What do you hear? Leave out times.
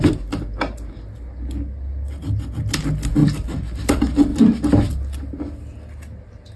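A kitchen knife cutting through the tail stalk of a dart fish on a cutting board: three bouts of rasping, crackling strokes as the blade works through the tail bone.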